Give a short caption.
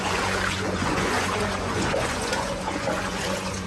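A car driving slowly through a flooded street: a steady engine hum under the swish and slosh of floodwater around the car.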